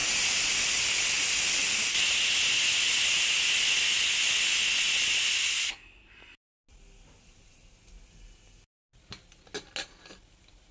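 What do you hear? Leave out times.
Pressure cooker letting off steam through its weighted whistle valve.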